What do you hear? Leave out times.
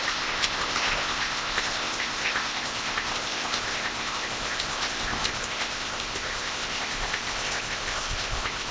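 Stone roller crushing and grinding sautéed pearl onions on a flat stone grinding slab, with scattered crunches and knocks over a steady hiss.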